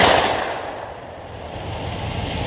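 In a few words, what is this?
pistol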